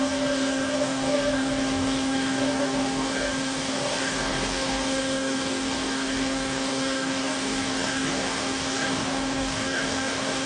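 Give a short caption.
Machinery of a biomass wood-briquette production line running steadily: a loud constant motor hum with a faint higher note pulsing at an even rate.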